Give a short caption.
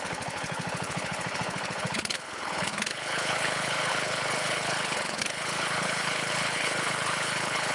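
Briggs & Stratton 18.5 HP Intek OHV single-cylinder lawn-tractor engine running steadily.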